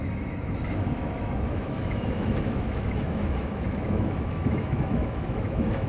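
A passenger train coach heard from inside while running: a steady rumble of wheels on the rails, with a few faint clicks from the track.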